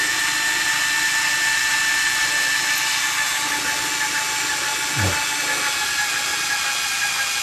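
Canon EOS 1000F N's built-in film-transport motor running with a steady whine as it pre-winds the whole 35 mm roll out of the cassette after loading. It stops abruptly near the end, once the full roll is wound.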